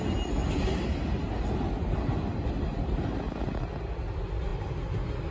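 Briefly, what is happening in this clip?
Train running on the rails, heard from on board.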